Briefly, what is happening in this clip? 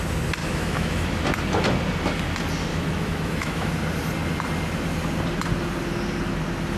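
Cat 319C tracked excavator's diesel engine running steadily under load as the boom and bucket dig. A few sharp metallic clanks and knocks sound from the digging.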